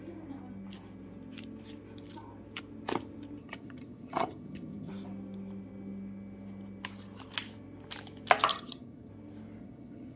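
An iPhone 12 Pro Max retail box being opened by hand: the lid is lifted off and the plastic wrap is handled, giving scattered clicks, knocks and crinkles. The loudest cluster comes about eight and a half seconds in, over a steady low hum.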